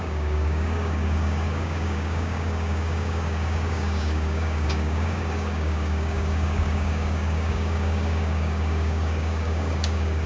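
Diesel engine of an XCMG XE225BR hydraulic excavator running steadily as the machine digs and swings its bucket, with a couple of faint short knocks about halfway through and near the end.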